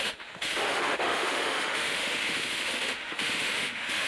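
Rapid automatic gunfire: a few separate shots, then from about half a second in a long, nearly unbroken stream of rapid shots, dipping briefly twice near the end.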